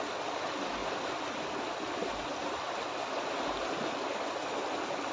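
Small stream rushing white over a low rocky step, a steady splashing flow of water.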